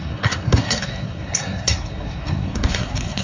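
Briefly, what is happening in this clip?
Small plastic Lego bricks clicking and tapping irregularly as they are handled and pressed together.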